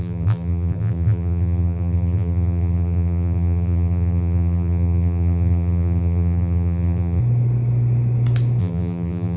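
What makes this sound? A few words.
tape runner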